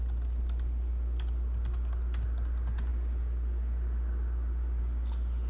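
Typing on a computer keyboard: a run of irregular key clicks through the first three seconds and a couple more near the end, over a steady low electrical hum.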